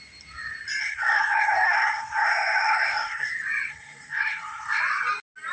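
A rooster crowing once, a long call of about two seconds starting about half a second in, followed by a few shorter, fainter calls.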